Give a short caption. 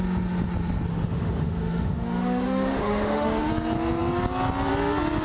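Sport motorcycle's engine heard from on board at track speed under heavy wind rush.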